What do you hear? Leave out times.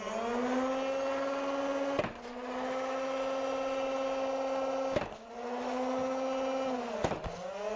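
The Nerf Rival Charger MXX-1200's battery-driven flywheels spin up to a steady whine.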